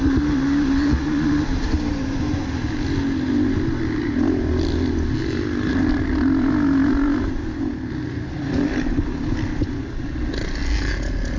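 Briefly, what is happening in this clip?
Motocross bike engine heard from on board, running hard the whole time and rising and falling in pitch as the throttle opens and closes around a dirt track.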